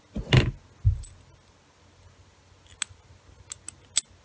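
Orthodontic jaw wire being unravelled from a small plastic demo tool with the fingers and a metal instrument. Two dull handling knocks come early, then a few sharp, light metallic clicks of wire and instrument in the last second and a half.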